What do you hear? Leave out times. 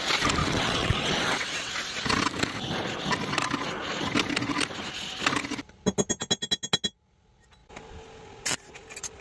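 Oxy-acetylene torch flame hissing steadily while it heats steel bar clamped in a bench vise, in two long stretches broken by choppy pauses.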